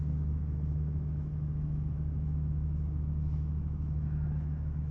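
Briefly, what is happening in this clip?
A motor running at constant speed: a steady low engine hum that fades slowly.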